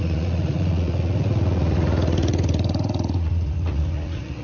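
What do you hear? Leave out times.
Air compressor feeding a paint spray gun, running with a steady low engine-like drone.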